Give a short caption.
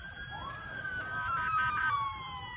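Several emergency sirens wailing at once, their pitches sliding slowly up and down and overlapping, over a steady low rumble.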